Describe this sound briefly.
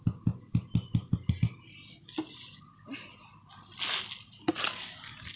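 Fingers tapping the cone of a Haxxorr subwoofer driver.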